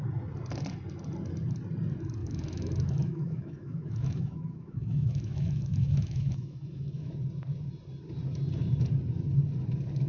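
Vehicle driving at speed, heard from inside the cabin: a steady low rumble of road, engine and wind noise that swells and dips irregularly.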